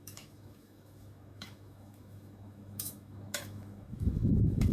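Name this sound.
cutlery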